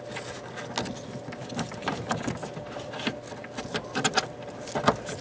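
Plastic wiring-harness connectors and clips being handled and pushed into place under a car's dash: scattered small clicks and rattles, with a few sharper clicks in the second half.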